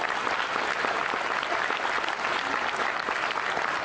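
Audience applause: many people clapping at an even level.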